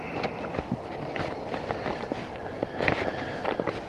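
Soft rustling and crinkling of a plastic envelope and paper inserts being handled, with scattered small clicks that grow busier about three seconds in.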